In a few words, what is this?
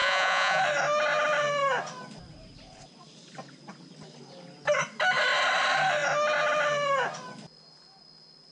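rooster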